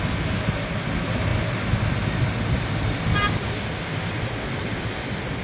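Road traffic noise: a steady rumble of passing vehicles, with one brief high-pitched tone about three and a half seconds in.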